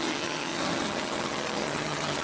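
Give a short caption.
1970 Boss 302 Trans Am Mustang's small-block V8 racing engine heard from inside the cockpit, its note climbing under acceleration and falling again as it lifts or shifts, several times over.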